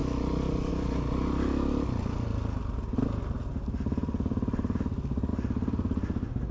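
Suzuki DR-Z400E's single-cylinder four-stroke engine running at low revs as the bike is ridden slowly. The throttle is eased off a little over two seconds in, and there is a single short knock about halfway.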